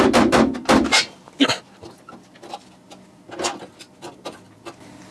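A mallet striking a sheet-steel repair panel to bend it: about six quick, sharp blows in the first second or so, then a few lighter knocks and handling sounds of the metal.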